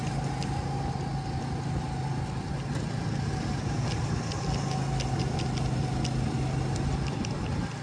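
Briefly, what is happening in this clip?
Go-kart's small engine running at speed right under the driver, its pitch rising and falling slightly through the corners, over a steady rush of road noise.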